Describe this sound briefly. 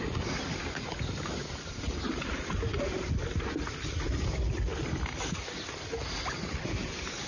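Ponies feeding on loose hay, with faint rustling, crunching and scattered small crackles as they pull at it and chew, over a low rumble on the microphone.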